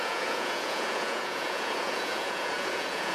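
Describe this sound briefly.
Freight train of tank cars rolling past at steady speed: the continuous sound of steel wheels on rail, with a faint steady high tone running through it.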